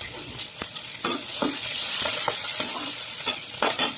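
Chopped onions sizzling in hot oil in a steel kadai, stirred with a metal skimmer spoon that scrapes and clicks against the pan several times.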